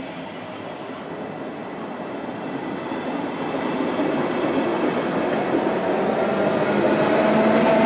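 RegionAlps regional electric train rolling past along the platform, its rumble growing steadily louder; over the last few seconds a whine of several tones comes in and rises slightly in pitch.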